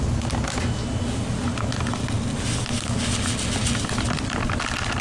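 Restaurant kitchen work: scattered clicks and clinks of utensils, with a quick flurry near the end, over a steady low hum.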